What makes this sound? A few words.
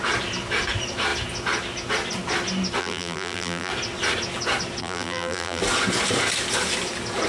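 dog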